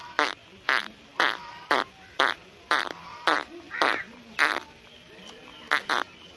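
Short, raspy animal calls repeated about twice a second, with a pause of about a second shortly after the middle.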